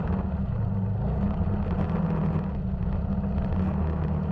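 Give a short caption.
ATV (quad bike) engine running hard along a muddy trail.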